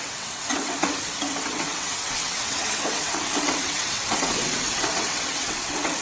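Shredded cabbage, capsicum and tomato sizzling in oil in a nonstick kadai while a spatula stirs turmeric and salt through them, its strokes scraping the pan about twice a second over a steady hiss.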